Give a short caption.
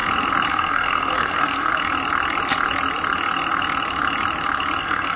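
Steady rushing noise of a bicycle ride: wind and tyre noise on the rider's camera microphone.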